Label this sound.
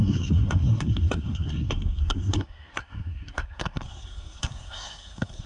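knocks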